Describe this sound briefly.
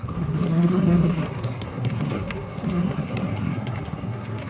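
Golf cart driving over grass.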